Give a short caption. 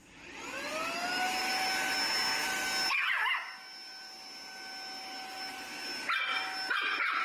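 Saker 3-in-1 cordless mini vacuum cleaner switched on.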